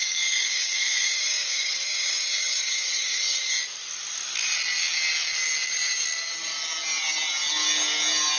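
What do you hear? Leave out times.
Handheld angle grinder grinding a forged steel dagger blade.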